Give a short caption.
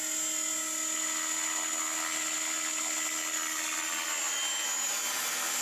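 Align T-Rex 550E electric RC helicopter spooling up.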